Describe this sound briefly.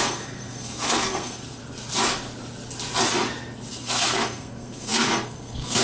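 Chef's knife rough-chopping kale leaves on a plastic cutting board.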